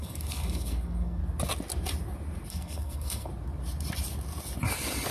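Rustling and scattered light clicks as hands handle and bend the wiring loom, its paper tag and the plastic hose clips under the bonnet, with a steady low rumble underneath.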